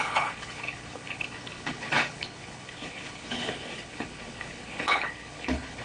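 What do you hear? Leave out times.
Eating at close range: chewing on fried breaded mozzarella sticks, with scattered small clicks and clinks of a fork and the sticks against stainless steel dipping bowls.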